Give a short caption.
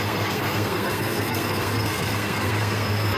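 Double-stack intermodal container cars rolling past on a curve, a steady rumble of steel wheels on rail.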